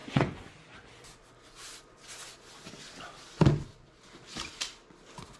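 A cardboard box is handled, with two sharp knocks at the start and light rustling and scraping. A louder, heavier thud comes a little under three and a half seconds in as the box is set down on the desk.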